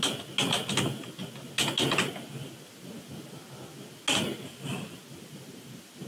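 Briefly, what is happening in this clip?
Someone typing on a computer keyboard: irregular keystroke clicks in scattered short runs.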